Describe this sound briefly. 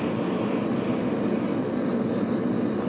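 Handheld gas torch burning steadily, a continuous deep rush of flame as it heats a steel hook-knife blade for bending.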